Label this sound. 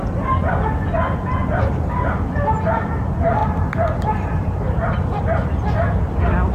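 dog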